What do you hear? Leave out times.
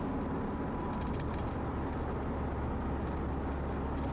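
A vehicle's engine running steadily at highway speed, mixed with constant wind and road noise.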